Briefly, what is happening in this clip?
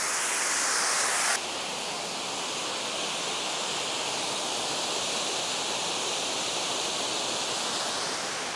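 Waterfall rushing: a steady noise of falling water with no pauses.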